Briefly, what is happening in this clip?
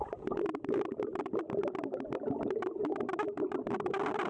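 Water in a swimming pool heard from under the surface: gurgling with a steady hum throughout, and many short clicks and knocks.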